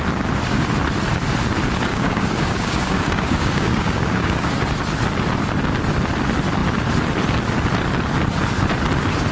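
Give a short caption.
Wind rushing over a microphone held out of a moving passenger train, over the steady rumble of the coach running along the track at speed.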